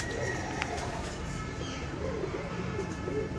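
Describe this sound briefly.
Domestic pigeons cooing in low, wavering phrases, over a steady low hum.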